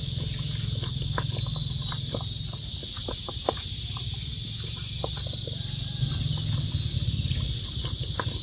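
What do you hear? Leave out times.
Night-time insect chorus.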